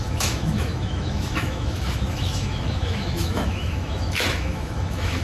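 A few short scuffs and swishes of sneakers on concrete and track pants as a person moves through a karate kata, the loudest about four seconds in, over a steady low hum.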